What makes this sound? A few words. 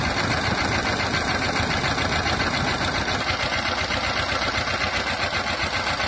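toy tractor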